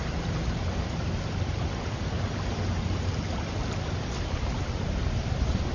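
Steady rushing of a flood-swollen creek flowing fast around a fallen log and drowned trees.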